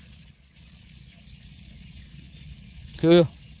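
Insects trilling steadily in a high, thin, fast-pulsing tone, over a low steady rumble. A man's voice comes in briefly near the end.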